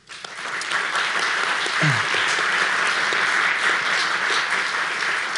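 Audience applauding. The clapping starts about half a second in after a brief pause and holds steady.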